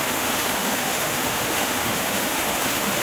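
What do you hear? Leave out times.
Steady rain.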